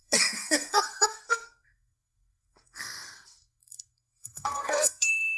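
A man laughing in short repeated bursts, then a breath out and another brief laugh. Near the end a single bright ding rings out and slowly fades.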